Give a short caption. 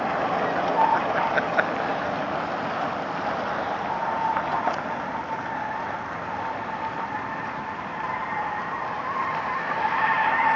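Semi-truck diesel engines under heavy load while a loaded tractor-trailer is towed by chain across gravel, drive wheels spinning and throwing gravel.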